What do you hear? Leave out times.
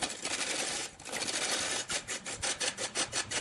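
A long-handled turning tool cutting into a large log of red wood spinning on a big wood lathe: a loud, continuous scraping rasp broken by many quick, irregular ticks.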